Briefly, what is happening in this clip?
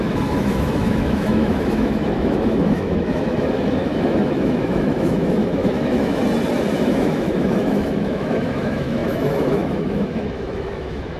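Electric train rolling over station trackwork, its wheels clattering over rail joints and points.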